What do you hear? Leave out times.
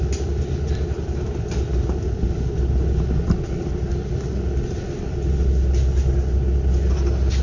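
Urban street ambience dominated by a steady low rumble of engines and traffic.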